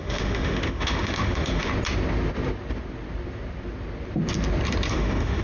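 Light metallic clicks and taps as engine parts are handled and a small gear is fitted beside the clutch basket of a Honda CR85R two-stroke engine, in two clusters: one from about half a second to one and a half seconds in, another around four and a half seconds in.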